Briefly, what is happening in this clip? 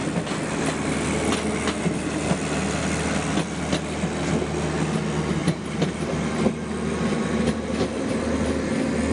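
Electric tram running along its track, approaching and passing close by, with its wheels rumbling and clicking over the rails. The rumble grows louder as it nears.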